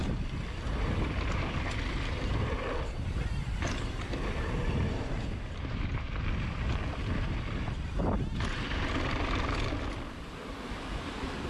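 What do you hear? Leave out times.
Wind buffeting the microphone over a steady low rumble, with a few sharp knocks.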